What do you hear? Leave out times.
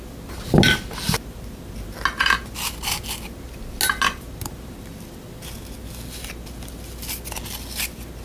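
Kitchen clatter of dishes and containers knocked and set down on a counter.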